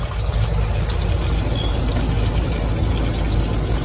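Beef stew simmering in its sauce in a pot, a steady wet bubbling.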